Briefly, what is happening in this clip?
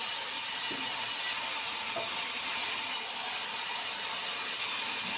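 Sawmill band saw running and ripping logs lengthwise into planks: a loud, steady sound with a few faint knocks from the logs and table.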